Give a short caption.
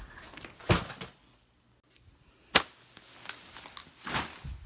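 Handling noise of a suitcase and clothes.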